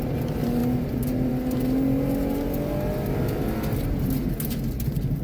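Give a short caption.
2013 Ford Mustang's 3.7-litre V6, heard from inside the cabin, driven hard through a cone course.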